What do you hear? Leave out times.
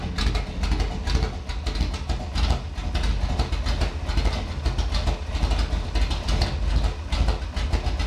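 1970 Chevelle SS 396 L34's big-block V8 idling with its electric exhaust cutouts open, so the exhaust leaves ahead of the mufflers.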